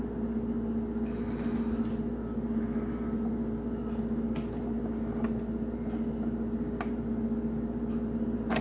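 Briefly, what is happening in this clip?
A steady electrical-sounding hum with two constant pitches over a low rumble, with a few faint ticks and rustles of a paper instruction sheet being held and shifted in hand.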